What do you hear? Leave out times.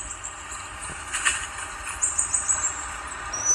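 Marmosets calling with very high, thin whistles. There are rapid pulsed trills first.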